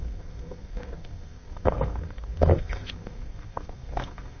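Drinking through a plastic straw: several short sucking slurps at uneven intervals, over a steady low rumble.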